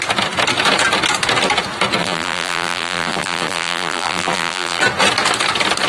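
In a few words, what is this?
thunderstorm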